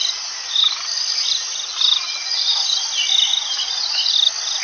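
Several insects chirping together: many short, high, trilled chirps that overlap and repeat a few times a second.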